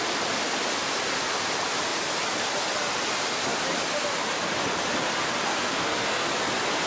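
Iguazu Falls: a huge volume of water pouring over the falls into the river below. It makes a loud, steady, even rushing, with little deep rumble.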